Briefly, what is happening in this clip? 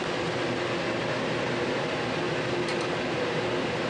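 Steady mechanical hum of a running bobbin-winding machine, with a couple of light clicks.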